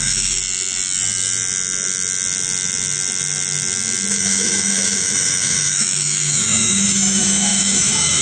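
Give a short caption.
Tattoo machine with an 18 round liner needle running steadily as it pulls the outline of a tattoo, with a high, even electric buzz.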